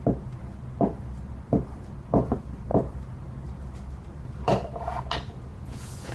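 Glue stick knocking and rubbing against paper on a wooden tabletop as glue is spread: about eight short, sharp knocks at an uneven pace over five seconds. A brief rustle of paper being smoothed by hand follows near the end.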